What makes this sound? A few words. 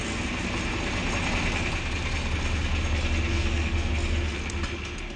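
tractor engine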